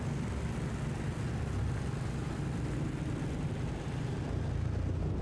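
Motorcycle engine running steadily on the move, under a steady rush of wind and road noise.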